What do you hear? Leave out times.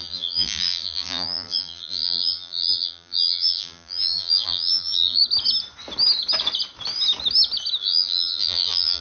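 Baby chicks peeping continuously, a stream of many short, high, overlapping peeps.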